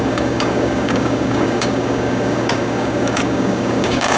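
Scattered light clicks as fingers work the plastic control knobs off the front panel of a Tektronix 465B oscilloscope, with a short rustle of handling noise a little after four seconds in, over a low steady hum.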